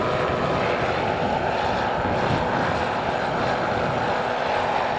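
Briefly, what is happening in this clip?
Turbine-powered scale model EC-145 helicopter with a Jakadowski Pro X turbine flying in, hovering and setting down: a steady turbine whine over the beat of the rotor blades.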